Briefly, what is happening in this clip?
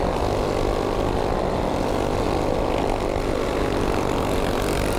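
Several mini bike engines running steadily while riding, a continuous drone whose pitch drifts slowly up and down with the throttle.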